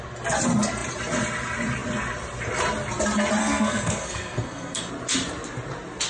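Toilet being flushed: a rush of water that keeps running and gurgling as the tank refills. A few sharp clicks near the end.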